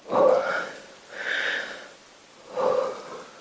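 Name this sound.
breathing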